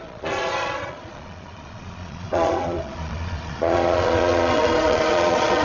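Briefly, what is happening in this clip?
Freight diesel locomotive's multi-chime air horn sounding a series of blasts of varying length for a grade crossing.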